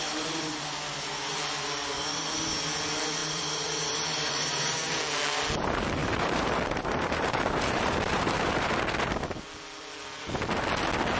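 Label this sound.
multicopter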